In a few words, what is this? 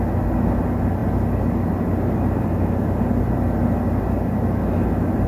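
hum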